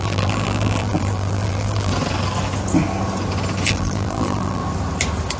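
A stuck jar lid being worked at by hand, with a sharp click about three and a half seconds in and a lighter one about a second later, over a steady low hum.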